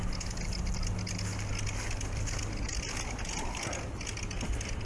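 Rustling, crackling handling noise from a small camera being carried, over a low steady hum.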